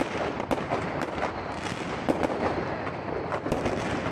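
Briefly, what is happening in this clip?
Dense fireworks and firecrackers going off on all sides: a continuous barrage of bangs, pops and crackling.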